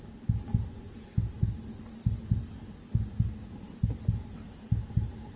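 Dull low thumps in a steady walking rhythm, in pairs about every second: footsteps jolting a handheld camera on a gimbal, over a faint steady hum.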